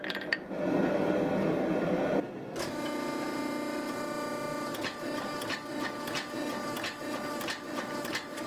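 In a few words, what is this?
hydraulic press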